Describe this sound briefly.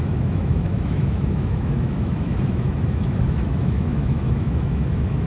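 Steady low rumble of a TGV high-speed train running at speed, heard from inside the passenger carriage, with a few faint clicks.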